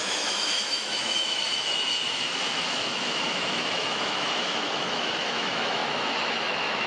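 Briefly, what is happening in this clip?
Boeing 747's four jet engines on final approach with landing gear down, passing low overhead.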